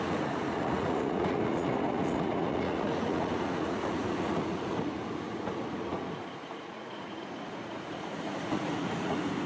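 Class 150 and Class 153 diesel multiple units running in along the platform, a steady loud rumble of engines and wheels on rails. The noise eases in the second half, and the deepest part fades out just before the end.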